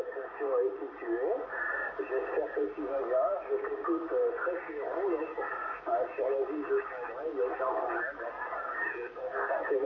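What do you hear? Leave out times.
Voices received on a Yaesu FT-450 transceiver on the 27 MHz CB band in upper sideband: continuous single-sideband radio speech, thin and cut off below and above the voice range.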